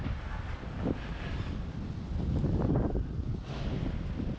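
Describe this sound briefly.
Wind buffeting the microphone: a loud, low rumble that swells and drops, with street traffic underneath.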